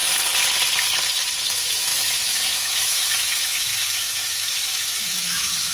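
Dried anchovies hitting hot oil in a wok and frying. The sizzle starts suddenly as they go in and settles into a steady hiss.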